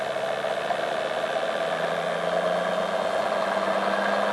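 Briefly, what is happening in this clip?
Bedini-type pulse motor's rotor spinning up: a steady electric whine and hum whose lower tones rise in pitch, getting louder as it gains speed.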